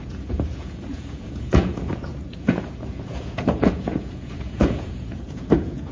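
Inflatable beach ball being batted by hands: a series of sharp slaps about once a second, one of them a quick double, the loudest about one and a half seconds in.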